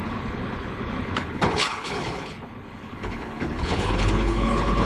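A rear-loader garbage truck's engine runs, with sharp cracking knocks from items landing and breaking in the hopper between one and two seconds in. From about four seconds a louder steady engine hum and whine take over as the hydraulic compactor works.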